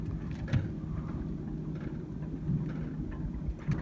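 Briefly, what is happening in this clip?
Boat motor running with a steady low hum, under scattered light clicks and knocks.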